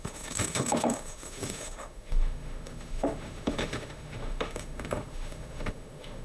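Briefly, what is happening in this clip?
Cats playing at a scratcher-and-ball toy.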